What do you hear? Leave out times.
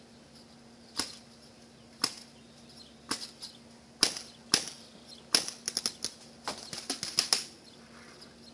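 Paintball markers firing: scattered single shots and short volleys of sharp pops.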